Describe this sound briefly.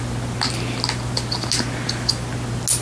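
Scattered small plastic clicks and taps from hands fitting the battery into a clip-on vlogging microphone.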